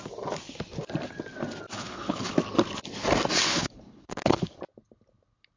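Knocks, clicks and rustling of belongings being handled and pulled out of a car's interior. The sound cuts off about four and a half seconds in.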